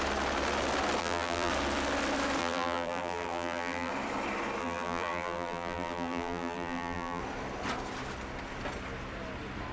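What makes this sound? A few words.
helicopter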